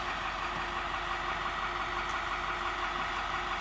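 School bus engine idling, a steady, unchanging drone.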